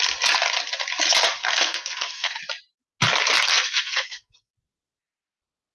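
Wrapper of a Panini Vertex football card pack crinkling and tearing as the pack is opened by hand, in two stretches, the second starting about two and a half seconds in.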